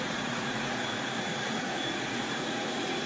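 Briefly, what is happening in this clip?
A motorised floor-scrubbing machine running on a wet hardwood floor, giving a loud, steady motor whine and hum.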